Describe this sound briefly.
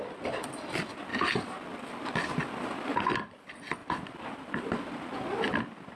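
Small white clay cups (kulhads) being handled on a plate: irregular taps, clicks and short scrapes of clay against the plate and fingers.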